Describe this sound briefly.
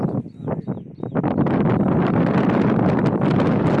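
Wind blowing hard across the microphone in loud gusts, with several brief lulls.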